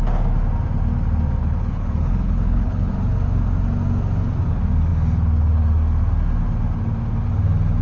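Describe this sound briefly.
BMW R 1250 GS Adventure's boxer-twin engine running with a steady low rumble.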